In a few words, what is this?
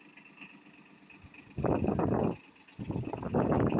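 tractor engine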